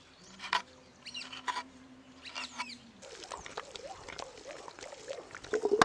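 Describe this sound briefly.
Traditional stone grinder, a cylindrical stone pestle in a round stone basin, worked with spice paste and water: wet squelching and sloshing with many short stone-on-stone knocks.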